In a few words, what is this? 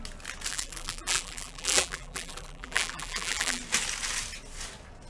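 card pack wrapper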